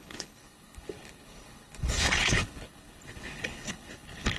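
Handling noise as the phone is moved: a faint click, then a loud short rustle or scrape about two seconds in, with a couple of small clicks near the end.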